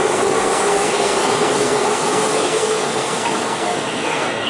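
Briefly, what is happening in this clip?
Keihan electric commuter train running past the platform.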